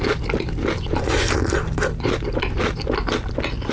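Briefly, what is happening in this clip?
Close-miked biting and chewing of thick-battered fried chicken, the crisp crust crunching again and again.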